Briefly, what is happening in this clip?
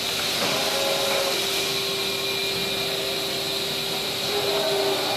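Steady machine hiss with a constant hum underneath.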